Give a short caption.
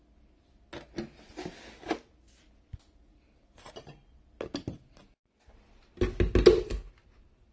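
Countertop blender with a red base blending milk, ice cream and cereal into a milkshake.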